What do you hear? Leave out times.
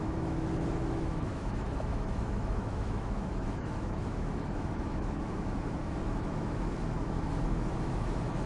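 1970 Chevrolet Monte Carlo's V8 engine running steadily at freeway cruising speed, with wind and tyre noise.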